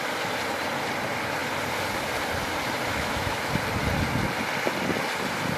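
Steady rush of a small stream cascading over rocks, with wind buffeting the microphone in uneven low rumbles.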